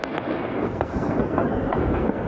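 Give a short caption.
Many fireworks going off at once: a dense, unbroken crackle of bangs and pops from firecrackers and aerial shells, with no pause.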